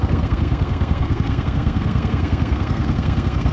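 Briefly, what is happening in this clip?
A vehicle engine running steadily.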